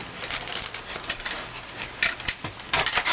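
Handling noise: scattered light knocks, clicks and rubbing as a small wooden box and other props are moved about, with a busier run of louder clicks in the last second and a half.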